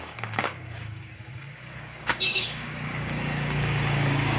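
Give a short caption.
Brown paper mailer envelope being torn and picked open by hand, with crackling paper rustles and sharp little snaps.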